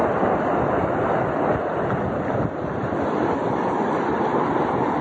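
Muddy floodwater from heavy rain rushing across a dirt road and through brush, a steady rushing noise of fast-flowing water.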